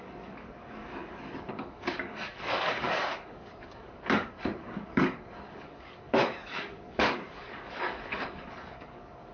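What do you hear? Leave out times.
A cardboard shipping box being opened by hand.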